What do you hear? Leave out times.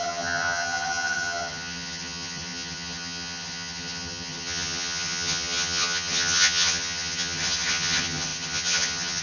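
Wood fire crackling and hissing under a large lidded cooking pot, with many sharp pops.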